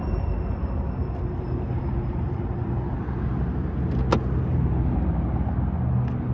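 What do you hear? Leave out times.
1952 Jaguar XK120's 3.4-litre inline-six on twin side carburettors idling steadily.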